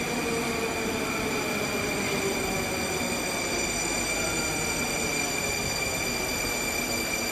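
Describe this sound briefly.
Moscow metro train pulling into a station and slowing, its motor and gear whine falling steadily in pitch over the rumble of the wheels.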